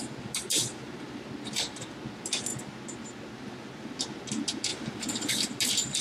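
Light metallic clicks and clinks of a washer and nut being fitted by hand onto the bottom of a sewing machine thread stand's post under the table. They are scattered at first and come quicker over the last few seconds.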